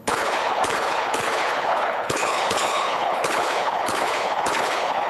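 Airsoft pistol firing a string of quick shots at paper targets and a steel plate, over a loud, steady rushing noise. Near the middle a steel target rings briefly after a hit.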